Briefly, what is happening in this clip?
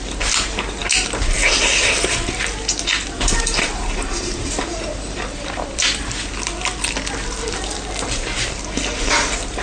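A person eating rice and curry by hand: wet chewing with irregular sharp mouth clicks, smacks and crunches.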